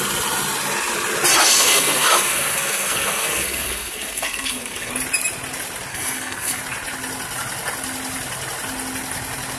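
Tractor engine idling steadily. A short loud hiss comes about one and a half seconds in, with a shorter one half a second later.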